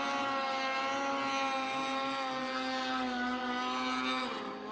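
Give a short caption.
Racing snowmobile skimming across open water, its two-stroke engine running at high, steady revs.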